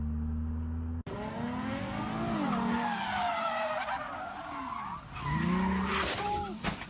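A car's tyres squealing in long, wavering, rising and falling screeches as it slides and spins, after a short stretch of steady engine and road drone heard from inside a car. Near the end a short, pure censor beep cuts in.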